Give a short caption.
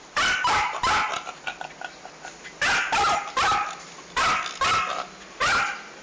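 Small dog barking loudly.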